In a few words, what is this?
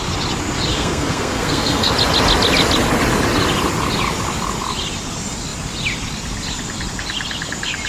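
waves and birds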